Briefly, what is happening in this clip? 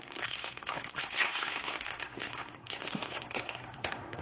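Topps Match Attax trading-card pack wrapper being torn open and crumpled by hand.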